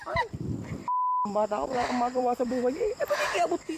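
A short, steady censor bleep about a second in, cutting into the audio. Before and after it come loud, wavering, honk-like vocal cries.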